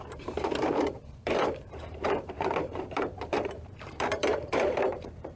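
Hands working grill grates and burners around in a galvanized tub of soapy water: a string of short sloshes and splashes, about two a second.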